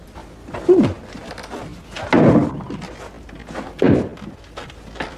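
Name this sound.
chair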